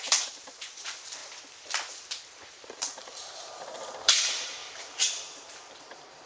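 Footsteps on a hard floor: about six sharp, irregular steps, the loudest about four seconds in.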